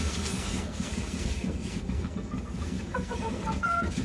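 Chickens clucking a few short times near the end, over a steady low hum, with a short thump at the very start.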